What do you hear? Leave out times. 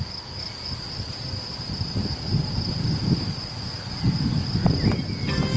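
Steady high-pitched chirring of crickets over an uneven low rumble of wind on the microphone.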